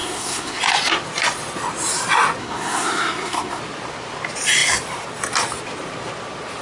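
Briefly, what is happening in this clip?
A sheet of paper being folded and creased by hand: irregular rustling and crinkling, with short crisp snaps as folds are pressed flat.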